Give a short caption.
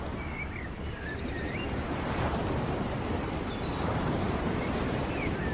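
Outdoor ambience.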